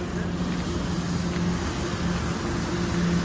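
A steady low machine drone with a constant hum under a rumbling background.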